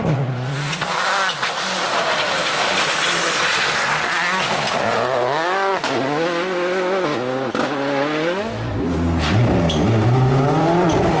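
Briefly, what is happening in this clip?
First-generation World Rally Cars, Ford Focus WRCs among them, running their 2.0-litre turbocharged four-cylinder engines hard on a stage. The engine note rises and falls repeatedly through gear changes, over several passes one after another.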